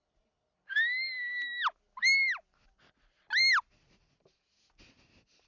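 Three high-pitched shrieks from a person's voice: one held for about a second, then two short ones, each rising, holding and dropping off.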